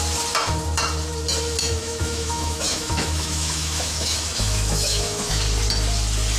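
Marinated chicken pieces sizzling in a wok of hot oil, oil-blanched just until they turn white, while a metal ladle stirs them and clacks irregularly against the wok.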